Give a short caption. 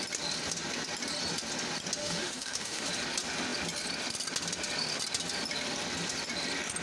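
Continuous dense metallic clatter of freshly made hex nuts pouring from a nut-making machine's chute into a metal tray, over the steady running of the factory's machinery.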